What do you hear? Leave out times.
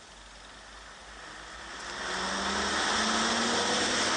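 City bus driving past close.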